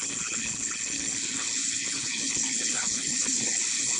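Electric tattoo machine buzzing steadily as the needle works on skin.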